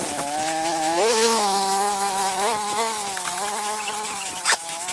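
A flying insect, a fly or bee, buzzing close to the microphone with a steady tone that wavers slightly in pitch. A single sharp click comes near the end.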